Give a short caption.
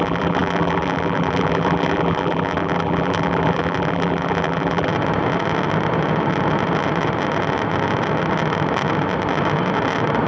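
Steady, loud in-flight cabin noise inside a KC-135 Stratotanker's boom operator's station: the jet engines' drone and the airflow rushing past the fuselage, with a faint low hum.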